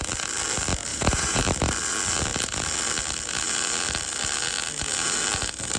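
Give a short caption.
MIG welder arc laying one continuous bead along a steel plate on a Jeep frame: a steady, fast crackling sizzle that runs unbroken.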